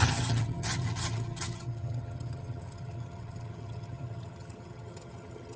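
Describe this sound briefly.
Gyoza frying in a non-stick pan on a tabletop induction cooker: a steady low sizzle.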